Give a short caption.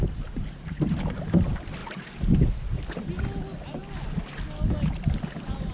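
Water sloshing and splashing around a canoe under way on a river, with paddle strokes and wind rumbling on the microphone; a few louder splashes stand out.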